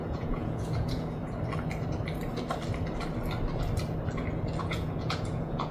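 A dog chewing a dried chicken-and-salmon stick treat: faint, irregular crunching clicks, about two a second.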